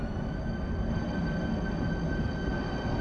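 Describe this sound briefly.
A train running at a station platform, a steady rumble throughout.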